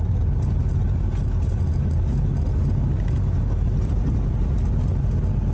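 Steady low rumble of a road vehicle driving along a road, without change in pace.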